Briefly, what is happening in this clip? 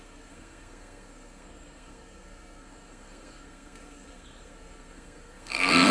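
A sleeping man snoring.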